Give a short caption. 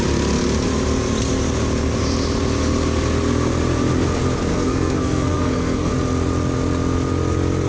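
Go-kart engine at race pace, its pitch climbing on the straights and dropping through the corners, several times over.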